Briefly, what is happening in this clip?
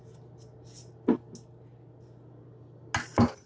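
Glass bowls, a metal serving tray and spoons clinking and knocking on a countertop as dishes are set down and ingredients added, over a low steady hum.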